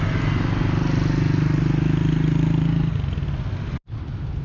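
A motor vehicle's engine running close by, a steady note that drops away about three seconds in. It is followed by a brief cut to silence and then quieter street sound.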